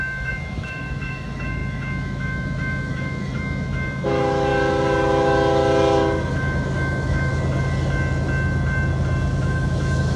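Railroad grade crossing warning bell ringing rapidly over a steady low rumble. About four seconds in, the approaching BNSF diesel locomotive sounds its multi-note air horn in one chord blast of about two seconds.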